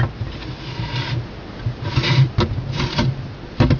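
Wood-chip bedding rustling and scraping in short irregular bursts, with a few sharp clicks, as an albino California kingsnake's body shifts and pushes through the chips.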